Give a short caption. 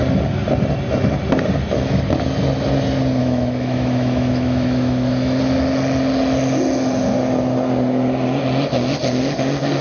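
Pulling tractor's engine at full throttle, a steady heavy drone as it hauls the weight sled down the track.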